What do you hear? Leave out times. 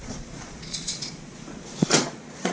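Scattered light clicks, taps and rustles of small items being handled in plastic storage bins.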